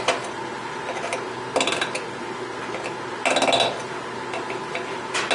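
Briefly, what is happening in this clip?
Small steel tool clicking against a pistol slide's rear sight and its screws.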